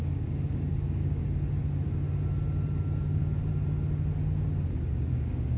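Steady low engine and road drone inside the cab of a two-door Chevrolet Tahoe cruising on a highway; the engine note steps slightly lower about four and a half seconds in.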